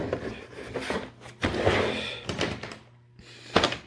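Small plastic model train display cases being handled and set down on a table: rustling and several knocks, the sharpest a single thunk near the end.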